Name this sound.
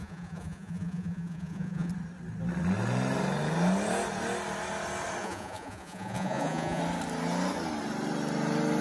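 engine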